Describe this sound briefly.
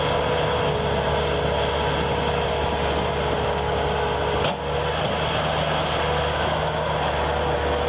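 2003 Bobcat S220 skid steer loader's diesel engine running steadily as the machine drives and turns, with a steady whine over the engine.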